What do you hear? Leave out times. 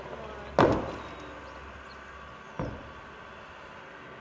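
John Deere excavator running steadily while its bucket knocks into the concrete silo, with a few sharp impacts.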